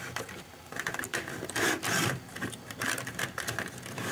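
Irregular small clicks and light clatter of plastic and metal as an Athearn SD40 model locomotive chassis is handled and its wheels are seated on the rails of model track.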